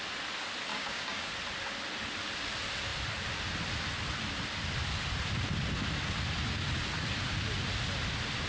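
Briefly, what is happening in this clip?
Steady outdoor hiss.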